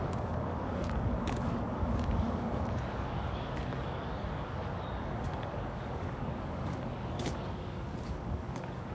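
Footsteps on asphalt with a few scattered sharp clicks, over a steady low outdoor rumble.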